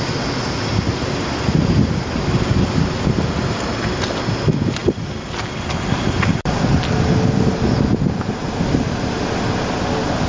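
Wind on the microphone over steady outdoor background noise, with a couple of light knocks about four and five seconds in and a brief dropout soon after.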